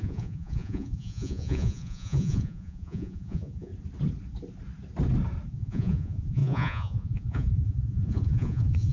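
Uneven low rumbling noise with scattered knocks and thumps aboard a small aluminium jon boat while a large fish is fought on rod and reel; no single sound stands out.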